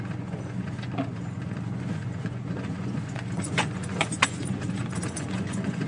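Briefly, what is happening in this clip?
1988 Toyota pickup's 22RE four-cylinder engine heard from inside the cab.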